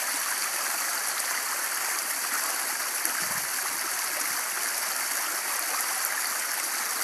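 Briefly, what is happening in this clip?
Shallow rocky creek running over stones, a steady rush of water.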